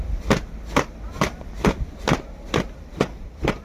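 Rhythmic knocking of a kitchen tool striking food, nine even strikes at about two a second, as in chopping or pounding ingredients for churma.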